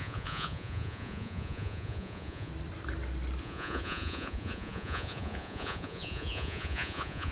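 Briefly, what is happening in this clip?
Insects droning steadily at a high pitch.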